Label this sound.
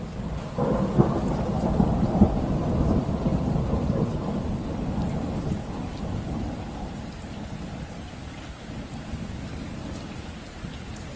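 thunderstorm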